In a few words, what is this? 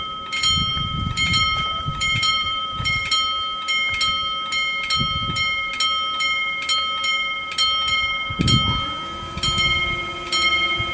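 level crossing bell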